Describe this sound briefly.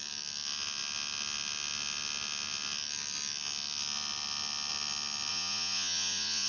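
Coil tattoo machine buzzing steadily as it works ink into skin.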